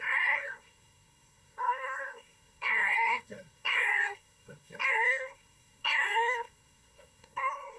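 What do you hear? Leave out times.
Domestic cat meowing repeatedly, about eleven calls.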